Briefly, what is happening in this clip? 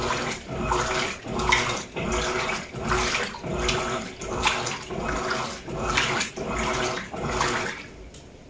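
Electrolux LED17 top-load washing machine agitating a heavy king-size polyester blanket in sudsy water on its heavy wash cycle.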